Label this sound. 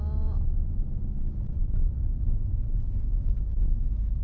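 cat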